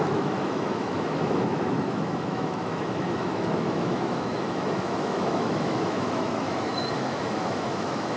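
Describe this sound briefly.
New York City Subway 7 train of R142A/R188 cars running on an elevated steel structure: a steady noise of wheels on rails at an even level.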